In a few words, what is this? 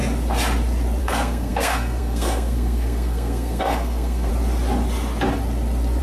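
tongs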